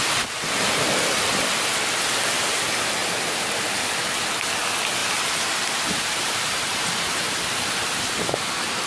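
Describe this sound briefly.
Heavy thunderstorm rain pouring down in a steady, dense hiss, with a few sharp ticks of drops striking close by.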